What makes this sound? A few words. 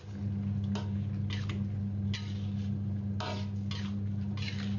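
wok stirring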